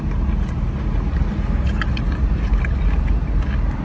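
Steady low hum inside a car's cabin, with a few faint soft clicks of chewing and handling food.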